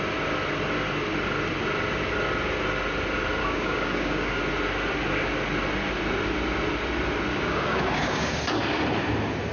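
Steady machine hum with a few faint steady tones as the container mixer's bin is raised and closes against the mixer head. About seven and a half seconds in, a short, loud hiss of compressed air with a knock near its end, from the pneumatic cylinders on the head.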